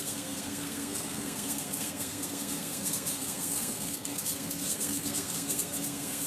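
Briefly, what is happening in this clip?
Steady mechanical drone of commercial kitchen equipment with a constant low hum, while a ladle stirs thick curry gravy in a large kadai on the burner.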